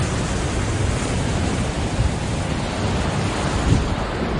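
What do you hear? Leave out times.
Ocean surf breaking on a rocky shore, with wind buffeting the microphone.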